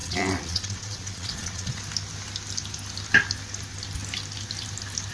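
Masala-coated elephant yam pieces deep-frying in hot oil: a steady sizzle with scattered small pops, the sharpest about three seconds in.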